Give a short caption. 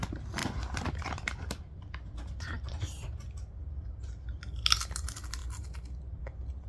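A child crunching and chewing a crisp keropok cracker.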